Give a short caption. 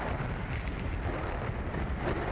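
Air rushing over the microphone of a keychain camera strapped to a Dream-Flight Alula glider in flight: a loud, steady rumble of wind buffeting the microphone, with no motor.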